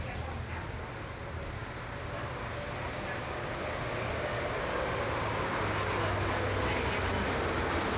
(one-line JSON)
{"title": "JinZhou Park, Taipei City - Morning in the park", "date": "2014-02-27 08:06:00", "description": "Morning in the park, Traffic Sound, Environmental sounds, Birdsong, A group of elderly people chatting\nBinaural recordings", "latitude": "25.06", "longitude": "121.53", "timezone": "Asia/Taipei"}